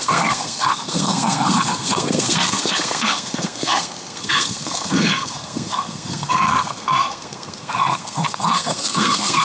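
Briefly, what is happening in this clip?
A pit bull puppy and a Vizsla playing together: many short, irregular dog vocal sounds mixed with scuffling on grass.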